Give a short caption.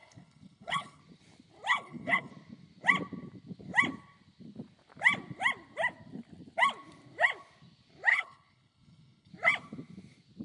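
A small dog barking repeatedly.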